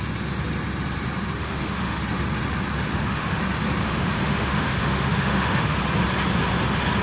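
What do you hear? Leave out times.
Self-propelled corn harvester running as it cuts standing maize. Its engine and harvesting machinery make a steady din that grows steadily louder as the machine comes closer.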